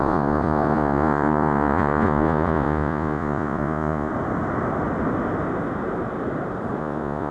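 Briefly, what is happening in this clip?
Small ocean waves breaking and washing up a sandy beach.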